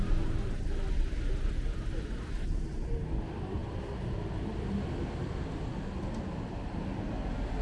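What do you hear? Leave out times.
Road traffic on a town street.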